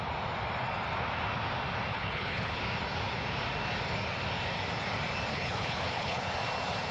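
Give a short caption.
Boeing 747 jetliner's four turbofan engines on final approach to land.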